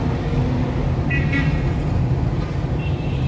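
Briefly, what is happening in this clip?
Steady drone of a car's engine and road noise heard from inside the cabin while driving in city traffic, with a few brief car horn toots from surrounding traffic.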